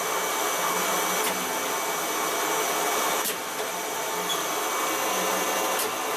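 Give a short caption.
Steady machinery whir and hiss with a faint high whine, the running noise of a machine shop or a powered-up CNC lathe. The level shifts abruptly a few times.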